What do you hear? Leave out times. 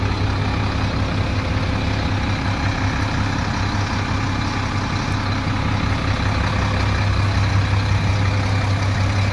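Karosa LC 936 E coach's diesel engine idling steadily, a deep even drone that swells a little louder now and then.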